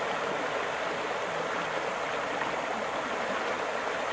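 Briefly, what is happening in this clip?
River water rushing steadily over a shallow rapid.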